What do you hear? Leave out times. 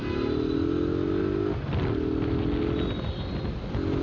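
Motorcycle engine running under throttle while riding in traffic.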